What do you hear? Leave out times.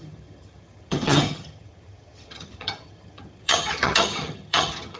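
Hand tools working on the bolts of a transmission support bracket.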